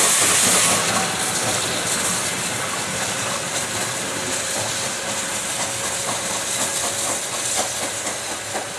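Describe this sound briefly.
P36 steam locomotive working hard past at speed, its exhaust beats and steam hiss loud.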